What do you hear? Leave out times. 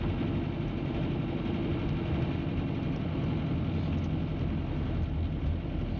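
Car driving heard from inside the cabin: the engine and tyres on the road make a steady low drone that keeps an even level throughout.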